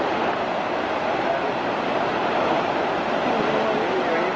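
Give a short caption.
Steady rushing of water churned up by a fallen wall of glacier ice, with waves washing over the rocky shore and floating ice pieces.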